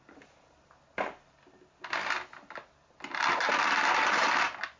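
A knock, then the power cord being pulled out of a Toshiba VC-8300 vacuum cleaner's cord reel: a short pull, then one long pull lasting about a second and a half.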